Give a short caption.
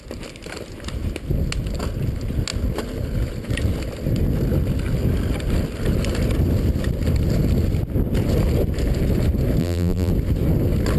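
Mountain bike running fast down a dirt trail: wind buffeting the microphone and a steady low rumble of tyres and frame over the rough ground, with scattered sharp clicks and knocks from the bike.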